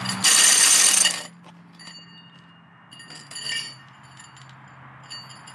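A heavy drill turning a large hole saw through the wall runs loud and hard for about the first second and a half, then drops to a low, steady hum. A few sharp metallic clinks follow.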